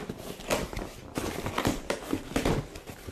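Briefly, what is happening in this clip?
Packaging being handled by hand: an uneven run of crinkles, clicks and crackles.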